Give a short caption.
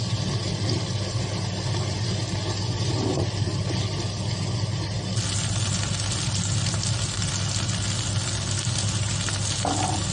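Sliced red onions and tomatoes sizzling in a frying pan as they are stirred with a wooden spoon, over a steady low hum, with a couple of sharp taps. The sizzle grows louder late on.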